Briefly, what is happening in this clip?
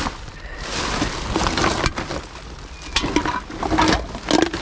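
Rummaging through trash in a metal dumpster: plastic garbage bags rustling and crinkling, with irregular clinks and knocks of bottles, cans and other rubbish being shifted about.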